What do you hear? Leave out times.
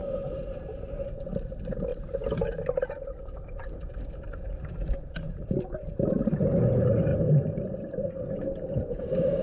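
Scuba diver breathing through a regulator underwater.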